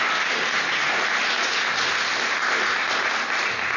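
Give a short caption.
Audience applauding steadily.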